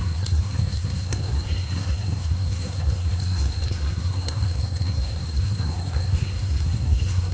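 Rural outdoor ambience around a coconut-shell charcoal grill: a steady low rumble, a thin steady high whine, a few short chirps, and scattered faint crackles from the glowing charcoal.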